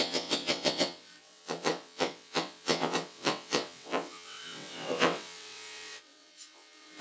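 A wooden mallet knocks a wooden rail down onto a frame-and-panel assembly to seat the joints. It begins with a fast run of about ten sharp blows, some seven a second, then gives more spaced knocks in groups, goes quiet about two thirds of the way through, and knocks once more near the end.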